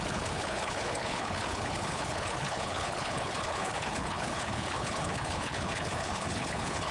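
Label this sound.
tractor engine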